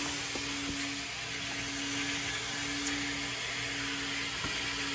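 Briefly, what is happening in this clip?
Coin-operated car wash vacuum running: a steady motor hum with a rushing hiss of air drawn through the hose as a car's interior is vacuumed.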